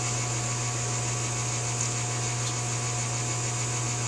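Steady low electrical hum with a faint hiss: background room tone, with no handling sounds.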